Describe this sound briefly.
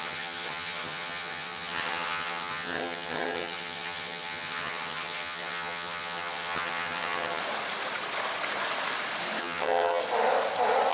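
Pool water sloshing and splashing around a swimming polar bear.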